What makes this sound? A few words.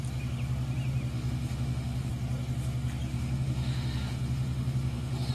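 goat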